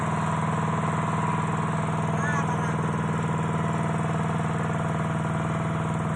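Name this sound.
engine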